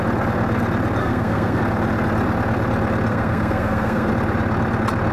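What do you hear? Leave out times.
Small tractor engine running steadily while pulling a mounted plough through the soil.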